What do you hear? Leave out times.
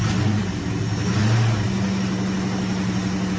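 Car engine idling, with two brief blips of the throttle.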